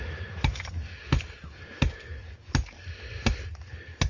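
Hatchet chopping: six sharp blows at a steady pace, about 0.7 seconds apart.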